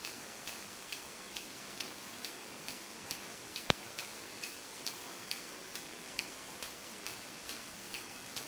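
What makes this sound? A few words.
clock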